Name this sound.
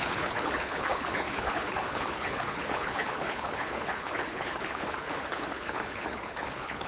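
crowd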